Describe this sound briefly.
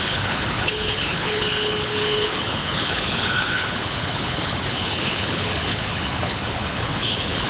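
Dense city road traffic: engines of autorickshaws, trucks and cars passing steadily, with short horn toots sounding several times.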